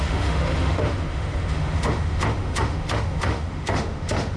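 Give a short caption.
Cleaver chopping pork on a chopping block: quick strokes in runs, with short pauses between them, over a steady low rumble.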